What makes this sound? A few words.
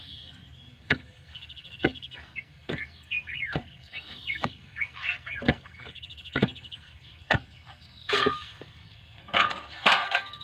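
tamping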